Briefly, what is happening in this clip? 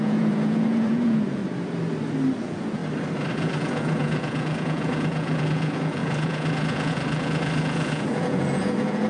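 Volvo B10BLE bus's rear-mounted six-cylinder diesel, loud inside the saloon, running steadily at low revs.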